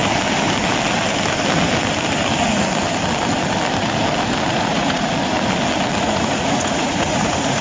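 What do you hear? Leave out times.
Floodwater from an overflowing river rushing steadily across a submerged road, a continuous even rush of water.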